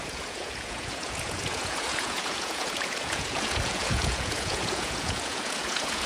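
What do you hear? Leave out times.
Oak Creek's water rushing and splashing over rocks in a steady wash, with low rumbles of wind on the microphone now and then.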